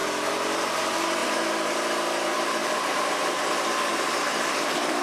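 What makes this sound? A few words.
motorcycle engine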